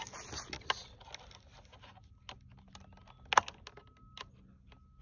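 Scattered sharp clicks and taps of plastic and metal as a metal hook tool works the plastic latches on a Mercedes S550's trunk fuse box and control module, with one louder click about two thirds of the way through.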